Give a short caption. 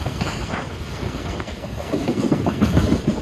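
Freight train tank cars rolling past close by, their wheels clacking over the rail joints.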